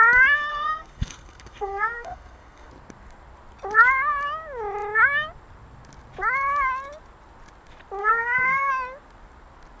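Egyptian Mau cat meowing loudly, close to the microphone on its own collar: five drawn-out calls, most of them rising in pitch.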